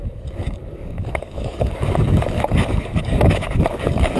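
Clothing rubbing and brushing against a chest-mounted action camera, with a low rumble and scattered knocks as the wearer moves.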